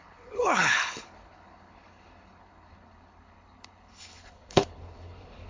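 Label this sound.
sigh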